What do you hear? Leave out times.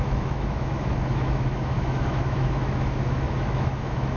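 Cab of a 1949 GMC pickup with a small-block Chevy 350 V8 swap, cruising steadily: an even engine drone with road and wind noise. The sound holds steady throughout.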